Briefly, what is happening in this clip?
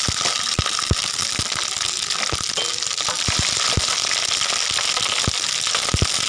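Parrotfish skin deep-frying in hot oil in a stainless steel wok: a loud, steady sizzle with many sharp pops and crackles throughout.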